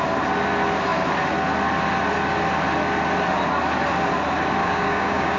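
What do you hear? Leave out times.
Asphalt paver's diesel engine running steadily at work, with a steady whine over the engine noise.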